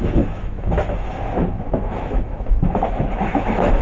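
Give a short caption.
Irregular clicks, knocks and light rustling from objects being handled.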